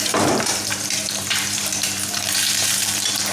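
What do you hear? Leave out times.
Two eggs frying in desi ghee in a pan, sizzling and crackling with constant fine spits and pops.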